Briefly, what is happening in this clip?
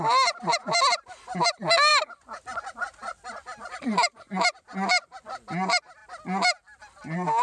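Rapid, overlapping goose honks and clucks.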